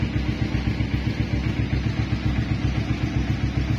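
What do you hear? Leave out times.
Carbureted Kawasaki Ninja 250's parallel-twin engine idling steadily through an R9 Racing aftermarket exhaust, an even, bassy pulse.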